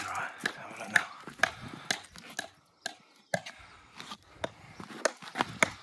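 Stones knocking against stone as they are handled and set in a wall: irregular sharp clacks and knocks, a few a second, with a short lull about two seconds in.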